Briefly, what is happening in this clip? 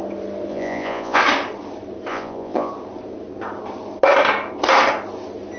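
Metal ladle clinking and scraping against an aluminium pot as tomato sauce is scooped and poured over vegetables in a pan: several short knocks.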